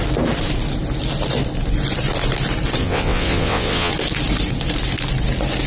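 Bubble-wrap packaging bound with yellow tape being pulled open and crumpled by hand: irregular crinkling and crackling with some tearing.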